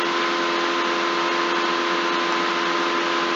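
Steady computer noise picked up by the microphone: a constant hum of several fixed tones over an even hiss, unchanging throughout.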